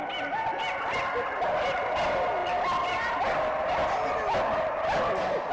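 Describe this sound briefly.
Many flyball dogs barking and yipping at once, a steady loud din of overlapping high-pitched barks.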